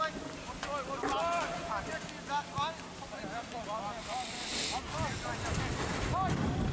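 Distant shouts of players calling to each other across an outdoor soccer field, with wind buffeting the microphone, growing stronger in the second half.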